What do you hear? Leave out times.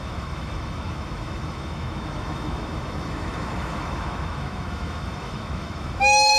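Diesel shunting locomotive moving slowly with a steady low engine rumble.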